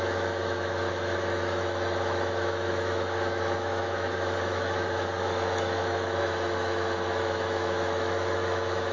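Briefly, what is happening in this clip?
Skid-steer loader engine running steadily at an even speed, heard close from the operator's seat, with a steady low hum and a few held higher tones over it.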